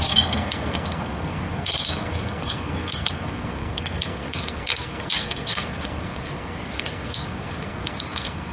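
Metal parts of a Stanley No. 9 1/2 block plane clicking and clinking as the lever cap and its knob are handled and fitted onto the plane. An irregular scatter of light metallic ticks, the loudest about one and a half seconds in and again about five seconds in.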